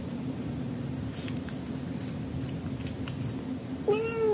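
Tabby cat gives one short meow near the end, its pitch rising then falling. Before it, only faint scattered clicks.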